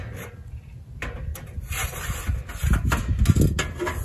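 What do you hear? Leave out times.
Camping gear being handled at a tent door: nylon tent fabric and a canvas bag rustling, dry leaves crunching, and scattered small knocks and clicks over a low rumble.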